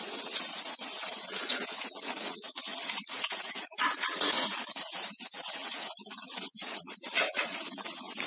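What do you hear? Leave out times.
Chakli deep-frying in hot oil in an iron kadai: a steady sizzle with scattered small pops.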